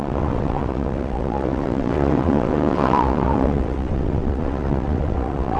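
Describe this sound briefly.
A steady, low, wind-like rumbling noise that swells slightly, with faint wavering tones above it at times.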